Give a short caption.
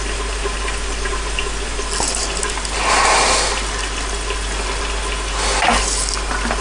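Cooking oil pouring in a thin stream into a nonstick wok and settling.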